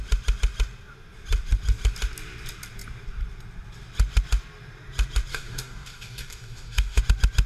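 Airsoft gunfire: rapid bursts of sharp clicking shots, five short strings of several shots each, with the quickest and longest string near the end.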